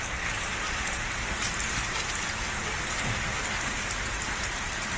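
Light rain falling: a steady, faint hiss with scattered drop ticks.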